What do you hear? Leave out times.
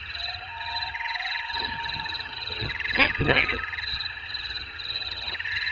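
A steady night-time chorus of calling frogs and insects.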